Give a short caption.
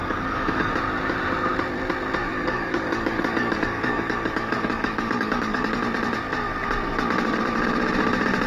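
Suzuki RM250 single-cylinder two-stroke motocross engine running at low to moderate throttle as the bike is ridden, heard from the rider's helmet.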